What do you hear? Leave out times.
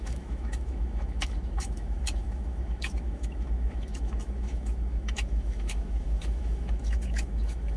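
Steady low rumble of a truck idling, heard inside the cab.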